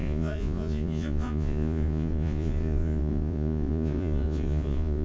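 Loud, steady engine and road rumble inside a moving van's cabin.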